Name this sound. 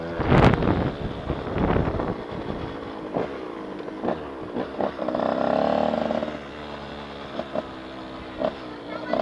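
motorcycle engine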